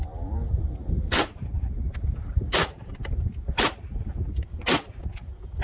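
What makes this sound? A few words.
rifle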